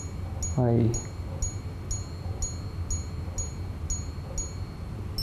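Minute repeater wristwatch striking the time on its gongs: a faint, evenly paced series of about ten high chimes, about two a second, then a pair of different notes near the end as the chiming sequence moves on.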